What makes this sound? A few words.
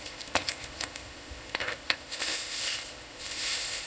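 food handling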